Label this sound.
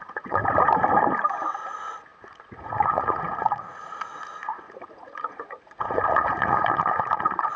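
underwater gurgling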